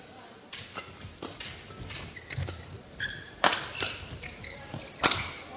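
Badminton rally: a quick exchange of sharp racket-on-shuttlecock hits, roughly one or two a second, the loudest two about midway and near the end. Short high squeaks come in between the hits.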